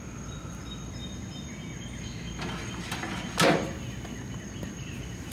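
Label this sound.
outdoor ambience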